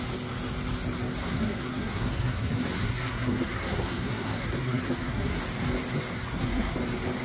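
A small fishing boat's motor running at a steady speed with the boat under way: an even hum over a rough rush of wind and water.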